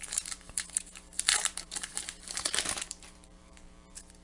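Foil wrapper of a 2013-14 Upper Deck hockey card pack crinkling and tearing as the pack is opened, in several bursts over the first three seconds.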